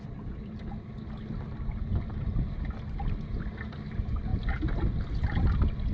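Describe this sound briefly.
Water lapping against a small fishing boat's hull, with wind rumbling on the microphone.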